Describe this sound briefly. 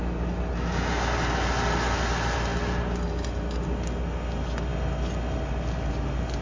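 A steady low hum.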